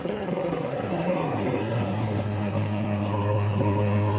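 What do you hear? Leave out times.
JCB backhoe loader's diesel engine running, growing louder several times as it works under load and easing back in between.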